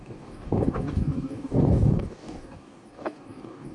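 Electric mountain bike ridden over a rough forest dirt trail: tyre and frame rattle, with two louder rumbles about one and two seconds in and a short knock a little after three seconds.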